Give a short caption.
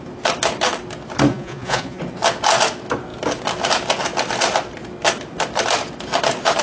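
FII 3x3 speedcube lubricated with shock oil being turned rapidly one-handed: fast runs of plastic clicking as the layers snap round, broken by short pauses, with a few louder knocks.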